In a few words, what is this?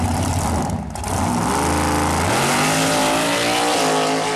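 drag car engine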